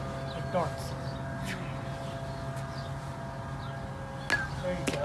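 A plastic wiffle ball bat striking a wiffle ball: one sharp crack about three-quarters of the way through, followed by a fainter click. A short voice call comes about half a second in and another at the very end.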